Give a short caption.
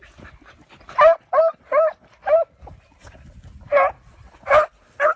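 Beagles giving tongue in brush.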